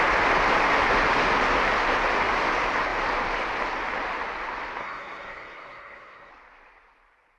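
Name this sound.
audience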